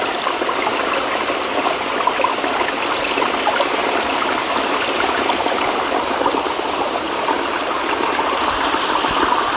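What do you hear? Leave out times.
Forest stream running steadily, an even rush of flowing water.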